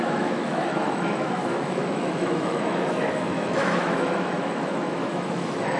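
Steady rumbling background noise of a large indoor arena, with a brief louder rush about three and a half seconds in.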